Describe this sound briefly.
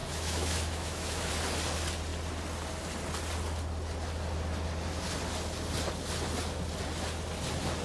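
Boat under way: a steady low engine hum, with water rushing and splashing along the hull in recurring surges and wind buffeting the microphone.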